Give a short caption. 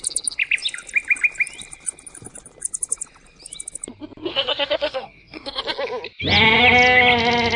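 A run of animal sounds.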